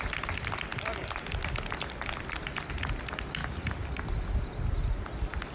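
A small, spread-out group of people clapping after the flag is unfurled. The claps thin out toward the end, over a low wind rumble on the microphone.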